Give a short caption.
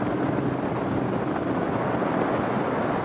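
Three Evinrude 300 two-stroke V6 outboard motors running hard under the heavy load of towing a long line of water skiers, with rushing wake water and wind buffeting the microphone.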